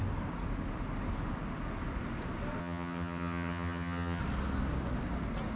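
Steady outdoor street noise: an even, low rumble with no distinct events.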